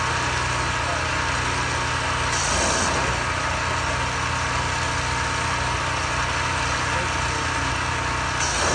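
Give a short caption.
An engine running at a steady idle.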